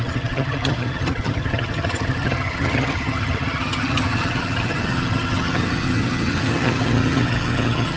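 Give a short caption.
Honda CRF250F dirt bike's 250 cc single-cylinder four-stroke engine running at low, fairly steady revs, its pitch drifting up and down a little as the bike picks its way over rocky trail, with occasional light clatter.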